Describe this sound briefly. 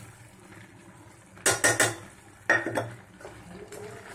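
A steel slotted spoon knocks and scrapes against a steel pan as jaggery is added and stirred into boiling, reduced milk and grated carrot.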